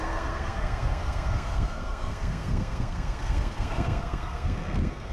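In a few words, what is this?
motorcycle engine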